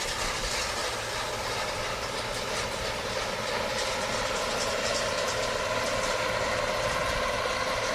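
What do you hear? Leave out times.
Bizon Z056 combine harvester at work close by: its diesel engine running under load under a dense, steady rattle of the threshing and straw-walker machinery, with fast ticking throughout.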